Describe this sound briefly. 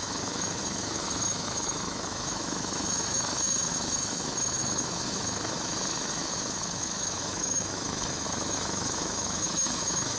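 Airbus fenestron-tail twin-turbine helicopter running on the ground with its rotor turning: a steady, high-pitched turbine whine over a constant rushing noise.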